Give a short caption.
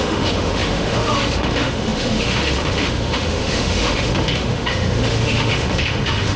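Fried rice sizzling in a hot wok while a metal ladle stirs and tosses it, scraping and clacking against the wok many times over a steady hiss.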